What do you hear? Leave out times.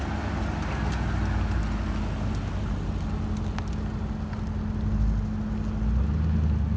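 Car engines running at low speed as sports cars roll past, over road traffic noise.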